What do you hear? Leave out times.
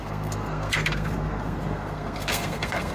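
Hand pruning saw cutting through a dry bamboo pole laid across a log, in runs of quick back-and-forth strokes.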